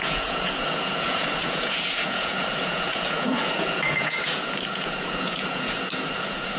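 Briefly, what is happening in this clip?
Scattered light metallic clicks and scrapes of a screwdriver working at the gib adjustment screw in a Bridgeport milling machine's cast-iron saddle.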